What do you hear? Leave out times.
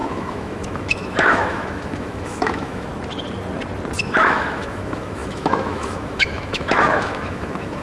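Tennis rally on a hard court: the ball struck back and forth by rackets.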